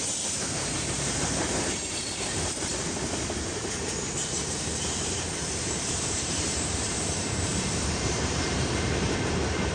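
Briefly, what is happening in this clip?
Freight train cars rolling past on the rails, their wheels squealing and clattering.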